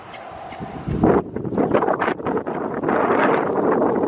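Wind buffeting the microphone, getting much louder about a second in, as a horse trots past close by with a quick, soft beat of hooves on the sand.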